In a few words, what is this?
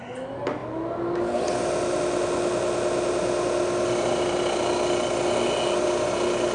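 disc sander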